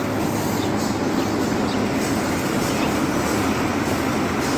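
Homemade 50-inch closed-house barn exhaust fan, driven by an electric motor through a pulley, running steadily: an even rushing of air and mechanical hum from the spinning blades.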